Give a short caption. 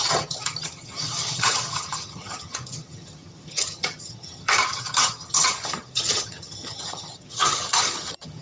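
Irregular small clicks, taps and rustles from handling close to the microphone, over a faint low steady hum.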